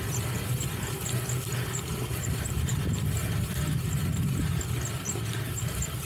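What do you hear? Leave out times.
Cyclocross bike being ridden during a race: an uneven low rumble of tyres over rough ground.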